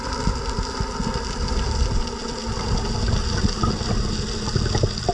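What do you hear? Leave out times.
Underwater sound heard through an action camera's waterproof housing: a steady hiss with several humming tones.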